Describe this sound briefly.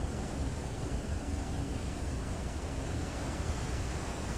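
Steady loud rushing of wind and sea heard aboard a ferry under way, with a deep rumble underneath.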